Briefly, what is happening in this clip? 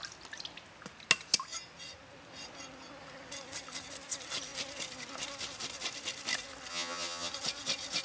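Water splashing and sloshing as a whole fish is rinsed by hand in a shallow stream.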